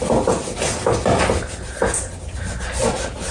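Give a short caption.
Whiteboard eraser rubbing across a whiteboard in short, irregular scratchy strokes.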